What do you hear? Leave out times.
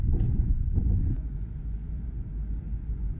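Outdoor ambience.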